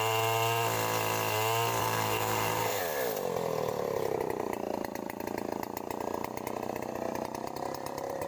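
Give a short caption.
Two-stroke chainsaw engine running at high revs, its pitch dipping and recovering again and again.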